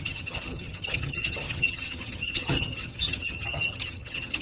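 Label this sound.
handling noise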